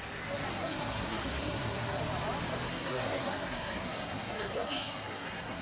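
Busy street ambience: a steady wash of road traffic with the voices of people nearby, and a laugh partway through.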